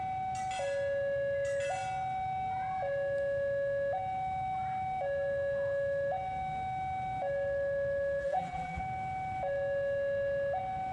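Level-crossing warning alarm sounding a loud two-tone hi-lo signal, switching pitch about every second, to warn of an approaching train. Under it runs the low, steady rumble of the diesel locomotive coming up to the crossing.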